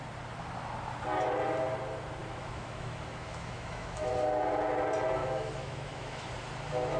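MARC commuter train's diesel locomotive sounding its multi-tone air horn in three blasts, the middle one longest and the last starting near the end, as a warning for the grade crossing ahead. A steady low drone runs underneath.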